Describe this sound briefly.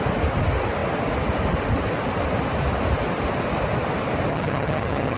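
The Caldera River rushing over boulders in white-water rapids, a steady, unbroken rush of water.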